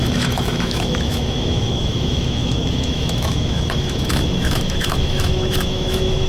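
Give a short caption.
Raccoon crunching and chewing dry kibble.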